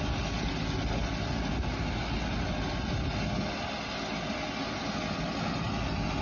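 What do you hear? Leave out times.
A John Deere 5100M tractor's diesel engine runs steadily under load, pulling a John Deere 550M round baler that is picking up a windrow of hay.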